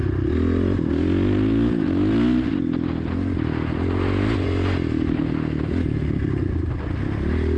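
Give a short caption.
Dirt bike engine revving up and easing off over and over as it is ridden along a sandy trail.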